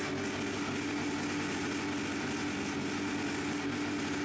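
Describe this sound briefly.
Small four-stroke engine of a portable inverter generator running steadily with its eco mode switched off, the hum wavering slightly in pitch now and then.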